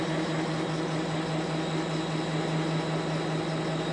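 Drive motor of an SCMI Assembla E case clamp running steadily as the upper pressure beam travels down: an even, loud hum with a clear, constant pitch.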